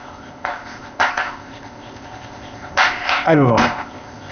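Chalk writing on a blackboard: a string of short, sharp taps and brief scrapes as each word is written, about seven strokes in all, irregularly spaced, with a pause in the middle.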